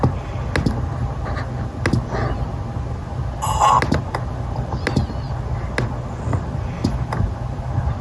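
Sharp single clicks of a laptop pointer being clicked, about a dozen spread irregularly, some in quick runs of two or three, over a faint low room hum. A short soft rustle comes about three and a half seconds in.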